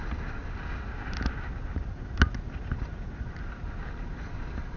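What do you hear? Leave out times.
Strong wind buffeting the microphone, a steady heavy rumble, broken by a few sharp knocks.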